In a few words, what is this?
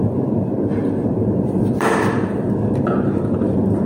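knock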